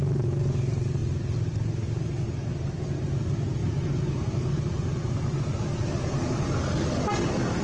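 A steady low engine hum, as of motor vehicles running nearby.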